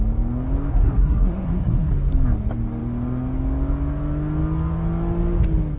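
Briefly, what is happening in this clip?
BMW 1 Series (E8X) engine heard from inside the cabin, pulling hard through the gears of its manual gearbox.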